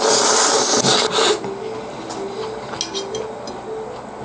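A man slurping chilled ramen noodles (hiyashi chuka) off chopsticks: one long loud slurp followed by two short ones, all within the first second and a half.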